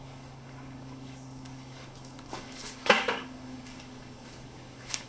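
A faint steady low hum, broken by a short clatter of two or three knocks about halfway through and a single sharp click near the end.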